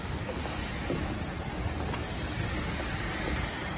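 Steady airport background noise: a continuous low rumble and hiss from distant aircraft and airport machinery, with a few faint footsteps.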